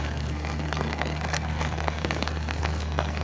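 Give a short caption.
Steady rain falling, with many small drips and patters on the ground and hard surfaces, over a low steady hum.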